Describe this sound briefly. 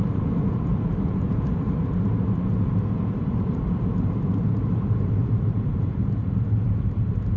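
Steady low rumble of a car driving, heard from inside the cabin: tyre and engine noise.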